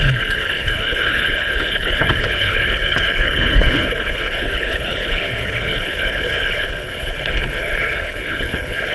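Steady wind and water noise around an inflatable kayak, with a few small knocks from handling the fish and tackle, the loudest a dull thump about three and a half seconds in.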